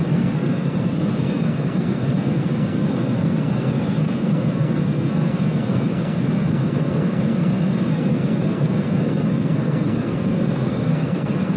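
Airbus A320 cabin noise in flight: the jet engines and rushing air make a steady, even low rumble with a faint constant hum above it.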